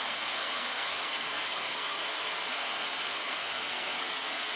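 Steady rushing noise on the flight deck of a Boeing 737-800 in flight on approach: air streaming over the nose and windscreens, mixed with the air-conditioning and equipment fans, with a faint high steady whine on top.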